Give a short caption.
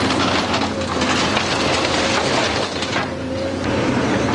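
Diesel engine of a tracked excavator running steadily under load, with scattered crunches and clanks of metal and timber as its bucket crushes a caravan and drags a tractor.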